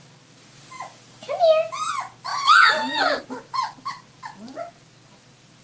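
Four-week-old Goldendoodle puppies whining and yelping: a string of short cries that bend up and down in pitch from about a half to four and a half seconds in, the loudest near the middle.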